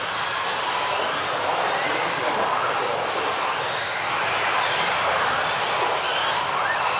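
Several electric RC off-road buggies racing on a carpet track, their motors whining in many overlapping pitches that rise and fall as they speed up and brake, over a steady hiss of tyres and drivetrains.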